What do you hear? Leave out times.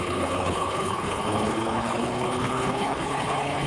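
Yamaha KT100J single-cylinder two-stroke kart engine at racing revs, heard from on board the kart.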